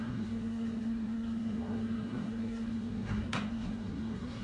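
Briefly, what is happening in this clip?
Steady electrical hum of kitchen machinery, one constant tone over a background hiss.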